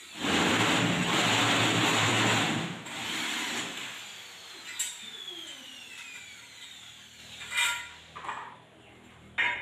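Handheld electric drill running into an aluminium frame bar in one loud burst of about two and a half seconds near the start, followed by scattered knocks and clinks of the work.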